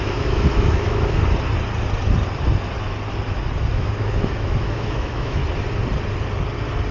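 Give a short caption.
A Yamaha scooter being ridden slowly over brick paving: a steady low rumble of its engine and wind on the microphone, with a few faint knocks.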